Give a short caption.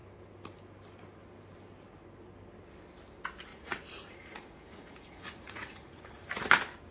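Vacuum-sealed plastic steak packages being handled.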